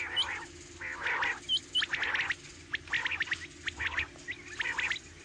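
Common quail calling in quick repeated bursts: short, sharp, upswept high notes, often in pairs, mixed with harsh, rapid chattering calls.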